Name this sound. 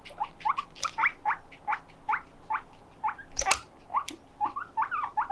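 guinea pig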